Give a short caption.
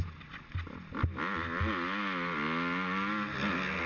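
Motocross bike engine heard on board, revving up and falling back again and again as it is ridden around the track, with wind noise on the microphone and frequent low thuds throughout.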